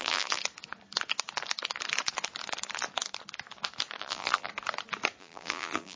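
Crinkly bag of cat treats being handled and rummaged: a dense run of crackling, with a short lull about half a second in.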